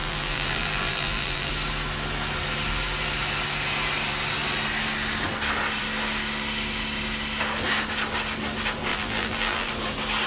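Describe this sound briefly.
High-pressure washer jet spraying water onto a car's wheel, tyre and body panels: a loud, steady hiss of water over a steady low hum.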